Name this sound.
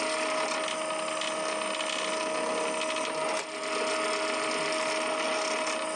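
drill press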